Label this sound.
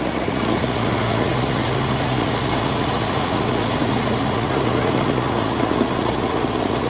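aircraft engine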